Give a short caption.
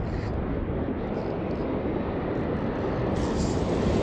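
Sea waves breaking and washing over a breakwater of concrete tetrapods: a steady low rushing rumble that eases a little.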